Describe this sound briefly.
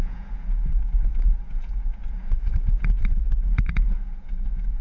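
Mountain bike running fast downhill over rough dirt singletrack, heard from a helmet-mounted camera: a steady low rumble of tyres and wind with constant clattering and rattling as the bike hits rocks and roots.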